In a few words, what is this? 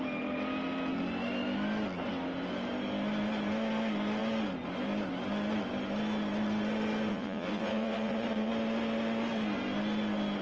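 car engine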